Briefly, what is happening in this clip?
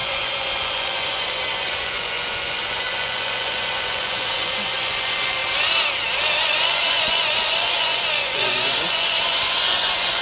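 Handheld electric paddle mixer running steadily, its motor whining at a constant pitch as the paddle stirs cement grout (SikaGrout) in a plastic bucket.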